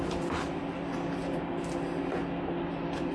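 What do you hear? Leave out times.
Box cutter scraping and trimming plastic burrs from the holes drilled in a plastic tote lid, with a handful of sharp plastic clicks and knocks.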